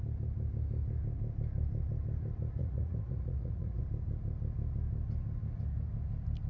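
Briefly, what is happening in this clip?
An engine running steadily with a rapid low throb.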